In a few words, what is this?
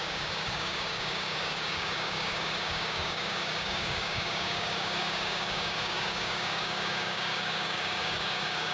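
car engine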